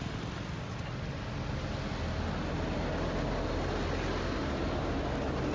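Steady low rumbling background noise, swelling a little in the middle and easing near the end.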